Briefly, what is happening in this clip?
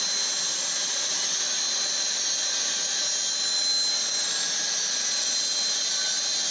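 A run of sharp metal clicks and knocks as scaffold fittings are worked loose.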